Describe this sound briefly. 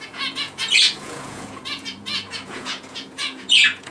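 Budgerigars and Java sparrows calling.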